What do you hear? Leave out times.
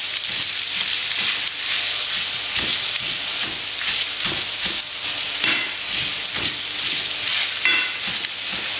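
Potato masala frying in oil in a non-stick pan: a steady sizzle, with the scrape and tap of a metal slotted spatula as the potatoes are stirred and mashed.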